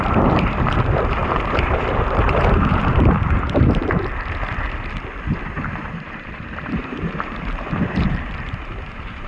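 Mountain bike descending a wet gravel trail: wind rushing over the helmet camera's microphone, tyres rolling over gravel and the bike knocking and rattling over bumps. The noise eases off about halfway through as the bike slows onto flat ground.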